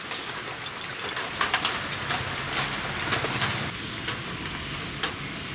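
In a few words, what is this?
pouring oil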